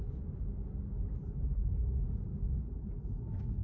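Low, steady rumble of road and tyre noise inside a Tesla's cabin as the car drives up a ramp and slows down.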